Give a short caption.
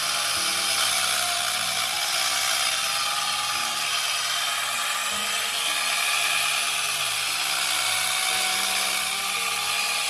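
Power tool cutting wood, running steadily.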